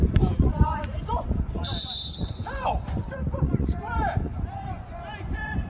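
Footballers shouting to each other during play, with wind rumbling on the microphone and a few sharp knocks of the ball being kicked.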